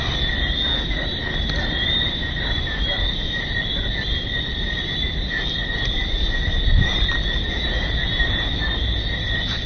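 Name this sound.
night chorus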